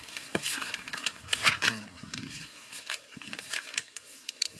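Paper rustling and crackling as a furniture assembly instruction booklet is handled and its pages turned, with a brief vocal sound about one and a half seconds in.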